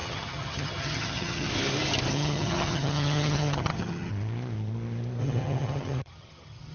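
Rally car engine coming closer and growing louder at full throttle, its pitch climbing and then stepping down about three and a half seconds in, over a rush of tyre and gravel noise. It cuts off suddenly near the end to a much quieter outdoor background.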